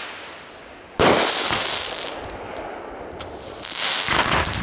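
Fireworks aerial shells bursting: a sharp bang about a second in, its crackling sparks trailing off, then a second burst near four seconds.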